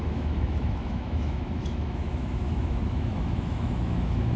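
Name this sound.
diesel locomotive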